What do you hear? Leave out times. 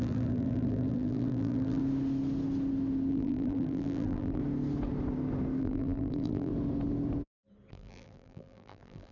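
Bass boat's outboard motor running at high speed, loud, with wind and water noise, its pitch creeping slightly upward.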